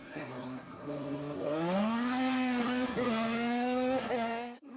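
Race car engine accelerating hard: its pitch climbs steeply about two seconds in and holds at high revs with small dips. The sound breaks off abruptly near the end and another race engine comes in at high revs.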